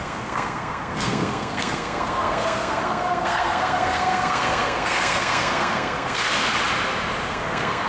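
Ice hockey play: skates scraping the ice and sticks and puck clacking, with a string of sharp knocks, the loudest about six and a half seconds in. A faint drawn-out wavering tone sounds behind it.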